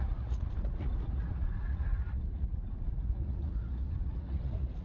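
Wind buffeting the microphone aboard a small open boat at sea, a steady low rumble.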